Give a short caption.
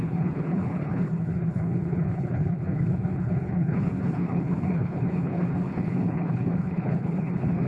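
Steady cabin noise of a Boeing 747-400 in flight: a low drone of engines and airflow heard inside the passenger cabin.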